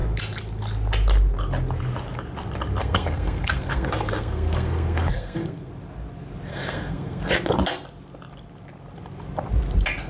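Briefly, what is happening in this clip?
Close-miked eating by hand: chewing and lip smacking on semolina fufu and slimy ogbono soup, with wet finger licking and fingers squelching in the soup.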